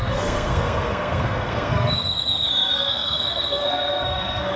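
Indoor basketball game play: a ball bouncing in a gym under a steady din, with one long high-pitched squeal starting about two seconds in and lasting about a second and a half.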